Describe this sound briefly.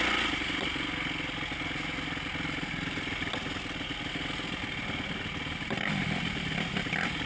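Dirt bike engine heard from on board while riding.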